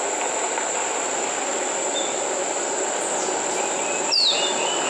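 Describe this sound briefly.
An SUV approaches on a gravel road.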